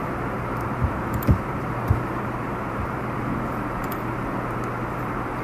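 Steady hiss with a low hum, over which a few faint computer mouse clicks sound, along with three soft low thumps between about a half and one and a half seconds in.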